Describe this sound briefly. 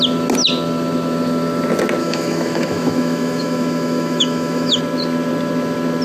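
Newly hatched Polish chick peeping loudly: short, high-pitched, falling chirps in quick clusters of two to four, with pauses between.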